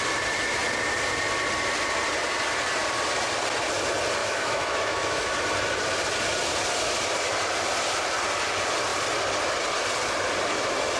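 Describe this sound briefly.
Antonov An-225 Mriya's six D-18T turbofan engines running close by.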